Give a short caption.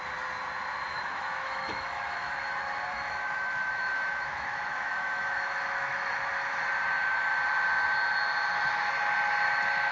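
Long model freight train running past, pulled by ScaleTrains SD40-2 and SD45 diesel locomotives: a steady mechanical hum with a few held whining tones over the rolling of the cars on the track.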